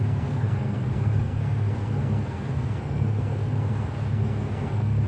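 Cruise boat's engine running steadily with a low drone, over the rushing wash of its churning wake.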